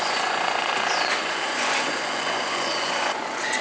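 Hypervolt percussion massager running with its head pressed into the thigh muscle: a steady motor buzz that stops about three seconds in.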